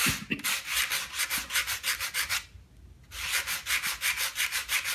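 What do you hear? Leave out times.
Sandpaper rubbed back and forth over a model glider wing near the tip, in quick even strokes.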